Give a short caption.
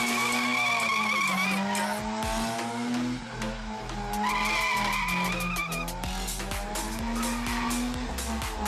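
A car doing donuts: its engine is held at high revs, wavering up and down, while the spinning rear tyres squeal and smoke.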